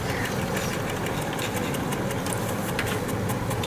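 Small electric motor of a toy spin-art machine running steadily, spinning the paper, with a low hum and a fast, light ticking.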